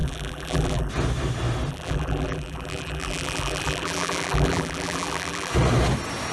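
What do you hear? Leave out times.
Jet engine of a jet-powered VW pickup truck running on the spot: a steady high whine and rush.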